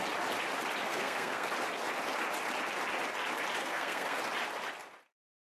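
Audience applauding. The applause dies down and then cuts off abruptly about five seconds in.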